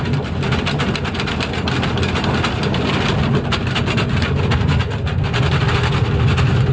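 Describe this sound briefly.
Narrow-gauge mine trolley train running through a tunnel, heard from on board: a steady low rumble of steel wheels on rail with constant fine clicking and rattling from the unsprung wooden passenger car.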